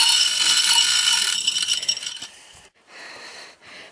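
Manual chain hoist being worked: its chain clatters and rattles through the hoist for about two and a half seconds, then stops.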